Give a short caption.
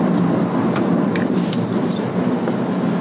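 Steady hum of a car's engine and tyres heard from inside the cabin while driving.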